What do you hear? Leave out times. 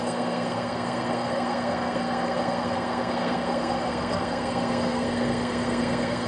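Andily electric space heater's fan blowing with a steady hum, and several sharp clicks as its control knobs are turned.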